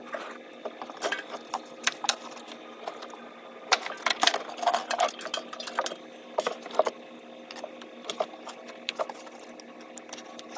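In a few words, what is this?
ratchet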